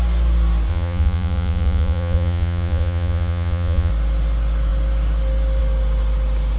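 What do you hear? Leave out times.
Toyota Esquire's 2.0-litre four-cylinder petrol engine being started: a few clicks.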